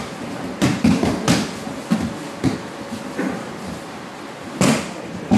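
Scattered thuds and slaps of aikido practitioners' bodies and hands hitting the mats as they take falls. There are about eight impacts of varying loudness at irregular intervals, with the loudest two near the end.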